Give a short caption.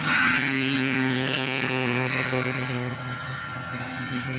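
33cc gas two-stroke engine and propeller of an Ultra Stik RC airplane in flight.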